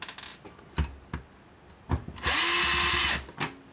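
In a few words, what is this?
electric screwdriver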